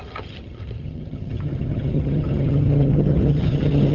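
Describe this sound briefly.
Wind rushing over an action camera's microphone during a fast downhill ski run, mixed with the scrape of skis on groomed snow.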